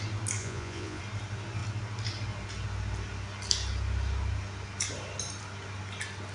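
Eating sounds: a fork clinking and scraping and a mouthful of rice and raw yardlong beans being chewed, heard as scattered faint clicks and crunches with a short bump about three and a half seconds in, over a steady low hum.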